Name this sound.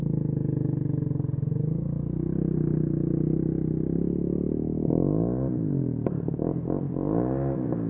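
ATV engine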